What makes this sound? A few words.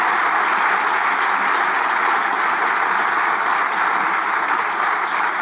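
audience applause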